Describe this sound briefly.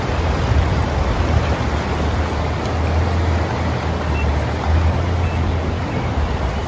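Steady rushing of the Aare river flowing beneath the bridge, an even hiss with a low steady rumble underneath.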